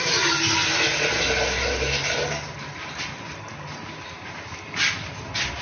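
Water pouring into a cooking pot over a whole chicken, a steady rush for about three seconds that then dies away. This is the water being added to braise the chicken. A sharp knock follows about four and a half seconds in.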